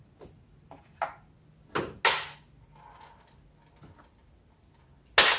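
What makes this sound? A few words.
handling clatter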